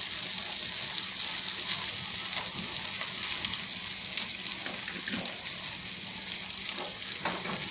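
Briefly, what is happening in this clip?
Punugu (fermented idli-dosa batter fritters) deep-frying in a small pan of hot oil: a steady, high sizzle of bubbling oil.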